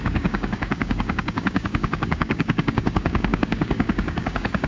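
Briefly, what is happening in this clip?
Helicopter rotor sound: a steady, fast chopping beat with a faint thin high whine above it.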